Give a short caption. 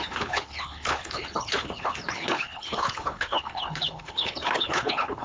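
A flock of hens and roosters clucking and calling over one another while feeding, with many quick sharp taps of beaks pecking at grain in a plastic feed tray.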